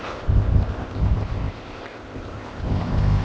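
Wind buffeting the microphone in a low, uneven rumble, with small waves washing against the shore.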